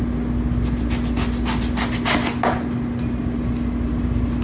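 Knife slicing a large eggplant into thin rounds on a cutting board: a few short cuts in the middle, ending in one sharper knock as the blade meets the board. A steady low hum sits underneath.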